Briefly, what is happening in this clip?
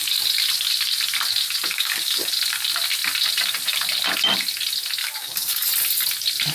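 Sliced shallots sizzling in hot oil in a pan.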